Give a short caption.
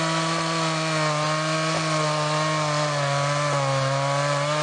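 Echo two-stroke chainsaw running at full throttle while cutting through a log, holding a steady high pitch.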